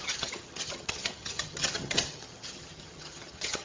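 Tarot cards being shuffled and handled: an irregular run of crisp flicks and clicks of card stock.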